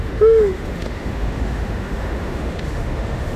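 A single short hummed note from a woman's voice, rising then falling in pitch, about half a second in, over a steady low background rumble.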